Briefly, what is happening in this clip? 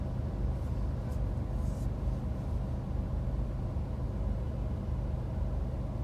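Car idling while stopped in traffic, heard from inside the cabin: a steady low rumble with a faint hum.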